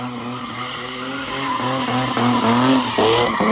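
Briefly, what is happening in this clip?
A car doing donuts or drifting: the engine revs up and down over and over while the tyres squeal against the pavement.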